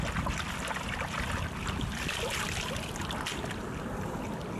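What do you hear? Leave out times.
Shallow water sloshing and trickling, with scattered small splashes and a low wind rumble on the microphone.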